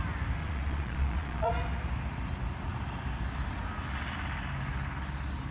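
Low, steady engine rumble, with one short toot about one and a half seconds in.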